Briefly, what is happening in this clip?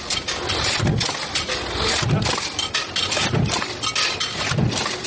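Mechanical stamping press running a progressive die in continuous strokes.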